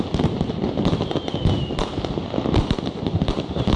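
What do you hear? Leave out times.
Fireworks going off without pause: a dense, rapid barrage of bangs and crackling from many firecrackers and aerial shells. Several short whistles falling in pitch cut through it.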